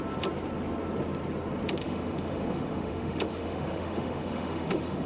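Car driving on a wet road, heard from inside: steady road and tyre noise with a low hum, and a faint tick about every second and a half.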